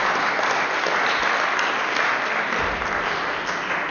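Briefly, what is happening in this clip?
Audience applauding.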